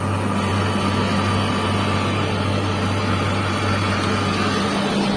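Voltas tower air conditioner's indoor blower running at full speed, a steady rush of air with a low hum, the unit freshly started and cooling. The lowest part of the hum weakens near the end.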